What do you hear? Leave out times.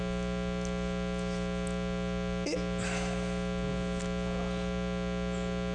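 Steady electrical mains hum in the sound system.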